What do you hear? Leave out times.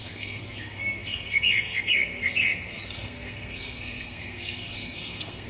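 Small songbirds chirping and trilling in quick high runs.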